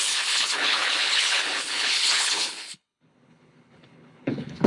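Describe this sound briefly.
Compressed-air blow gun blasting a steady hiss of air over a plastic fuel tank inlet check valve to clear debris from its threads.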